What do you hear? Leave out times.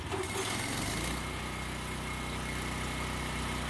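Wood-Mizer LX25 band sawmill's gasoline engine idling.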